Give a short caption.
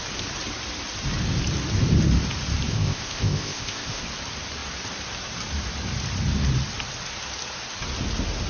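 Steady rain with rolling thunder.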